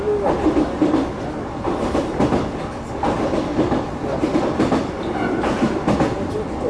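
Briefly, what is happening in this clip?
Inside a Yoro Railway local train running along the line: a steady rumble of wheels on rail, with repeated clacks as the wheels pass over rail joints.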